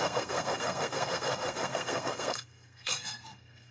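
Handheld torch flame hissing with a fast flutter as it is played over the coated tumbler to warm it. It cuts off suddenly about two and a half seconds in, then come two sharp clicks.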